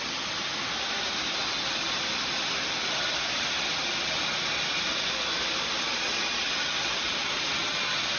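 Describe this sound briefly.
Steady hissing background noise of a factory workshop.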